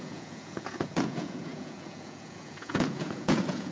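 Aerial firework shells by Pirotecnica Scarsella bursting overhead: a loud bang about a second in, then two more half a second apart near the end, each trailing off in an echo, over steady background noise.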